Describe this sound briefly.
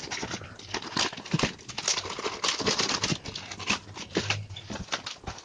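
Plastic courier mailer being slit open with a utility knife and pulled apart: irregular crinkling, scraping and clicking of the packaging plastic.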